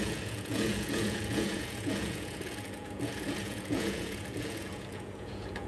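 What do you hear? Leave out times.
Industrial single-needle sewing machine running as it stitches a seam through the fabric.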